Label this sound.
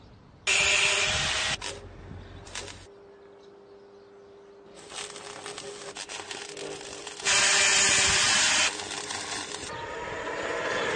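power tools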